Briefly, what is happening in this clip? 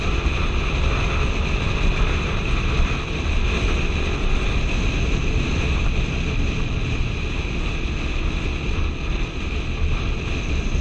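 Motorcycle engine and wind rushing over the microphone while riding.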